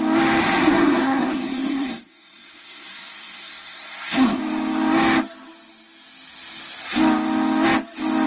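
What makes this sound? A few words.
steam whistle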